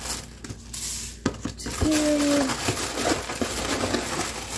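Dry Rice Krispies cereal pouring from its bag into a metal pot, a rustling shower of grains that comes in surges, with the bag crinkling.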